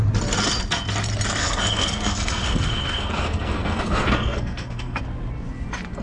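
A vehicle engine running steadily nearby: a continuous low hum under a broad rushing noise, with a faint high whine for a moment about one and a half to two and a half seconds in.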